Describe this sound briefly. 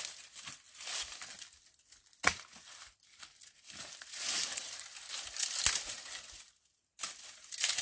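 Hand pruning saw cutting through a dry branch in rapid, even back-and-forth strokes.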